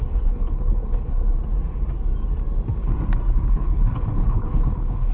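Steady low rumble of a moving car's engine and tyres on the road, heard from inside the cabin through a dashcam microphone, with a single faint click a little past the middle.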